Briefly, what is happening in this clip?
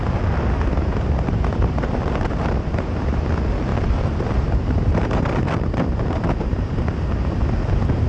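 Wind rushing loudly and steadily over the microphone of a sport motorcycle riding at road speed, with the motorcycle's running mixed in underneath.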